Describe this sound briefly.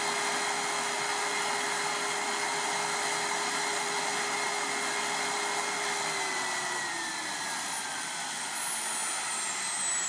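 JetCat SPT 15 model turboprop engine running at full volume in a 1:2.5-scale PC-21 model.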